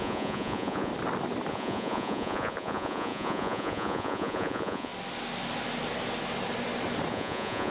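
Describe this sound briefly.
Steady drone of ship's machinery with wind rushing over the microphone.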